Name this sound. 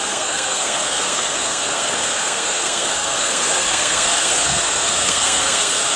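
wind and water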